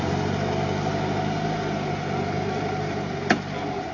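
UAZ off-roader's engine running at low, steady revs as it crawls away through mud, slowly fading. A single sharp click about three and a half seconds in.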